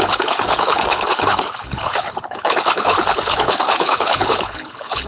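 Water splashing and sloshing as a plastic toy cement mixer truck is swished rapidly back and forth by hand through muddy water, with a brief lull about halfway through.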